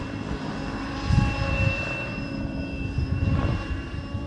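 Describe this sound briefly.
Diabolo 700 RC model helicopter in flight, its drive whining steadily while the rotor blades whoosh in loud swells as it swings through manoeuvres.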